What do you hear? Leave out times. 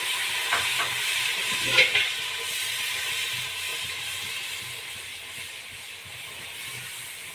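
Water sizzling as it hits spices frying in hot ghee in a pot.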